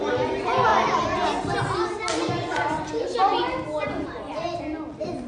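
Many young children talking at once in pairs, overlapping chatter of children's voices filling a classroom.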